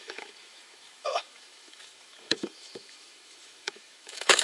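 Handling noise as a big mirror carp is lifted off an unhooking mat: a few short scattered clicks and knocks, then a louder rustle with a thump near the end.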